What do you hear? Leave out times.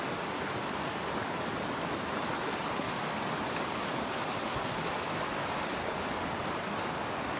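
Shallow river water rushing over rocks in a riffle.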